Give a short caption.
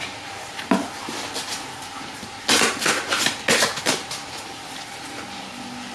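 Tarot cards being shuffled and laid down on a table: scattered sharp clicks and taps, some in quick clusters, from the cards' edges snapping and slapping together.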